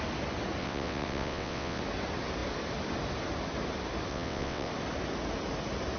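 The Whitewater River rushing below Whitewater Falls: a steady, even rush of fast-flowing water.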